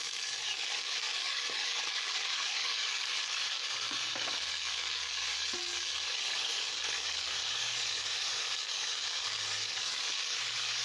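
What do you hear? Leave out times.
Small fish frying in hot oil in a metal pot: the sizzle jumps up loud just after chopped tomatoes are tipped in.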